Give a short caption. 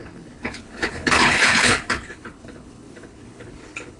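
Dishes and cutlery clinking and clattering in irregular bursts.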